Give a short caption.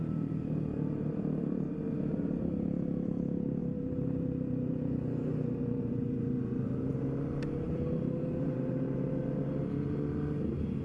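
Kawasaki ZX-6R 636 inline-four engine heard from the rider's seat, running at steady cruising revs.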